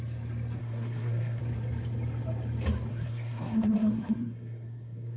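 Water running in a toilet, a steady hiss that stops about four and a half seconds in, over a steady low hum. A single knock comes about two and a half seconds in.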